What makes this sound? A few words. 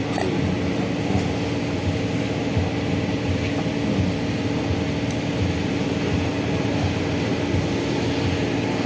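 machine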